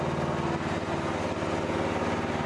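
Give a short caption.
Mygale 500 micro excavator's small petrol engine running steadily while the machine tracks along, its pitch shifting slightly now and then.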